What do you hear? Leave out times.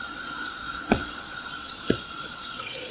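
Millet and rice being washed by hand in a pot of water, swishing and splashing.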